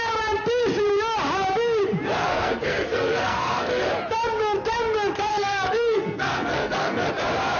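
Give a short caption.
Protest chant in call and response.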